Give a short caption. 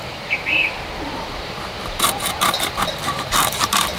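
Hilsa being cut into steaks on a boti, the fish drawn against the fixed curved blade.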